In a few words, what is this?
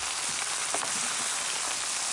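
frying food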